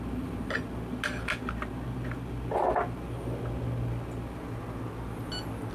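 A coffee scale and a ceramic espresso cup being set down on the base of a Flair espresso press: several light clicks, then a louder knock about three seconds in.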